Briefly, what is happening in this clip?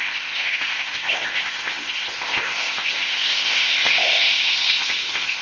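Small whole fish frying in hot oil in a steel kadai: a steady sizzle with crackling pops, and now and then a metal spatula scraping and knocking against the pan as the fish are turned.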